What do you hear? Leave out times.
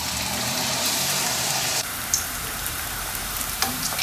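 A thin sheet of filaliya dough sizzling and bubbling in hot oil in a frying pan.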